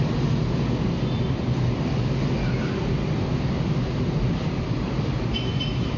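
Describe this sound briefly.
LRT-1 4th-generation light rail train pulling slowly into the platform.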